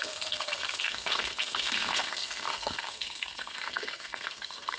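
Tofu frying in hot cooking oil, a steady sizzle full of small crackles that dies down somewhat near the end.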